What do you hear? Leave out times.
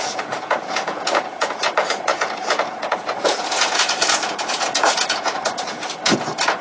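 Jigsaw puzzle pieces clicking and sliding on a tabletop as a hand picks them up and sets them down one by one.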